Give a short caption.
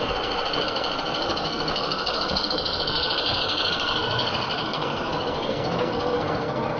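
Live-steam garden-scale locomotive running close by with its coaches: a steady hiss of steam mixed with the running of the wheels on the track.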